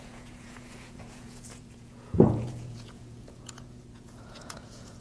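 A single sharp knock about two seconds in, then a few light metal clicks of a screwdriver working the pin inside the Graco E-10 pump's housing, over a low steady hum.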